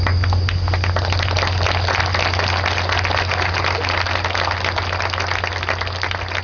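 Audience applauding, the clapping building up about half a second in and thinning toward the end, over a steady low electrical hum.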